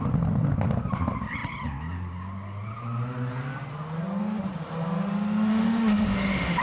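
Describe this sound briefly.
Rally car driving hard, its engine revving up and dropping back with each gear change.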